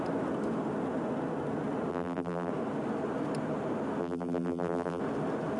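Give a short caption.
Steady, loud rush and rumble of a jet airliner's engines and airflow, heard from inside the passenger cabin.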